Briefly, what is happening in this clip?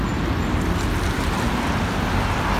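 Road traffic: a steady rumble of passing vehicles.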